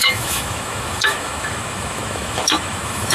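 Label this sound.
spanner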